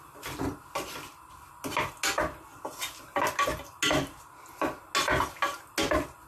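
Wooden spoon stirring chicken pieces and onion in a stainless steel pot, knocking and scraping against the pot in irregular strokes, a couple a second.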